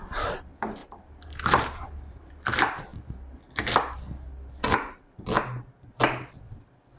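Kitchen knife chopping vegetables on a wooden cutting board: about eight separate sharp strokes, roughly one a second.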